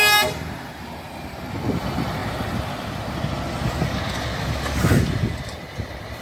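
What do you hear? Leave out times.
Scania trucks driving past.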